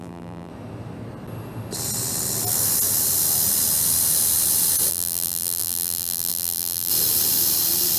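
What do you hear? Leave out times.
1.5 kW handheld laser welding torch running a weld on stainless steel against copper.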